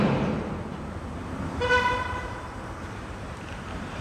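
A single short vehicle horn toot about halfway through, over low room noise.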